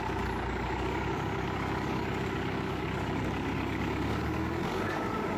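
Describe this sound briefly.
Forklift engine running, its speed rising and falling as it drives and lifts, with a few metal knocks from the steel bio-toilet tank it is handling.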